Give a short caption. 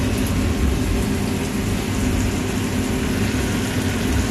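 Ribeye steaks frying slowly in butter in a pan on medium heat: a steady, even sizzle over a low hum.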